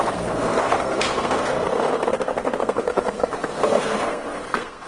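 Skateboard landing and rolling over brick pavers, its hard wheels clattering in rapid clicks over the joints between the bricks, with a sharp clack early on and a short loud scrape of noise near the end.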